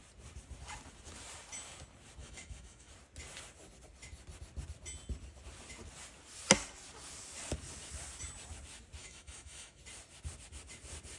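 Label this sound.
drawing on paper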